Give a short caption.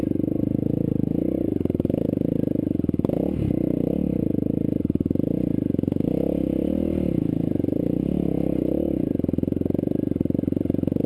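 Enduro motorcycle engine running under load up a steep rocky trail, its pitch rising and falling with the throttle. A few sharp knocks come through as the bike jolts over loose rocks.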